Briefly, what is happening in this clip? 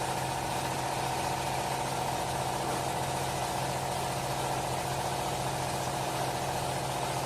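Hydraulic power unit of a vertical clothes baler running: the electric motor and pump give a steady hum, a low drone with a higher whine over it.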